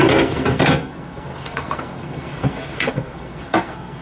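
Kitchen things being handled on a counter: a clatter with rustling in the first second, then a few light knocks spaced apart.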